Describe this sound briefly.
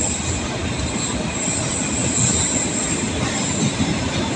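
Loaded container freight wagons rolling past on the rails, a steady rumble and rattle of wheels and couplings, with a thin high squeal from the wheels coming and going a few times.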